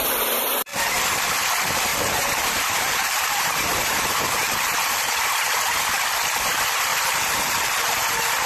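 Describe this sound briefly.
Steady rushing of stream water flowing over rocks, picked up close to the water's surface.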